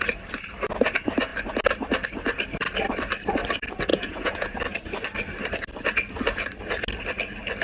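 Close-up eating sounds: fingers squishing and mixing rice with curry on a plate, with wet chewing and lip smacks, a steady run of many small wet clicks.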